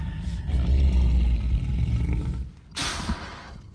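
Horror film soundtrack: a low rumbling drone, then about three seconds in a sudden loud dog snarl as a wild dog lunges in a jump scare, fading quickly.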